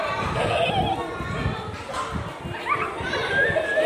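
A room full of children chattering and calling out over one another, with a high rising call near the end.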